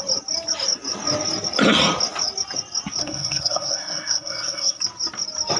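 Cricket chirping steadily in a rapid, high pulsing trill. About two seconds in comes a brief rustle of khaki shirt cloth being turned over and smoothed by hand, followed by faint handling sounds.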